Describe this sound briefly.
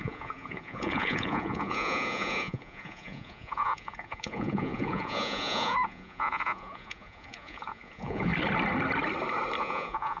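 Scuba diver breathing underwater through a regulator.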